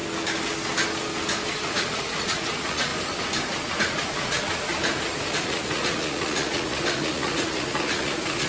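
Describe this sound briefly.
High-speed envelope inserting and folding machine running: a steady hum under a dense, rapid clatter of clicks from its feeding and folding mechanisms.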